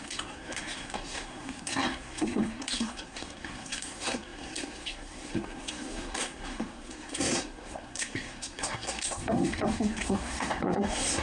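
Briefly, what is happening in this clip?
Close-miked wet eating sounds.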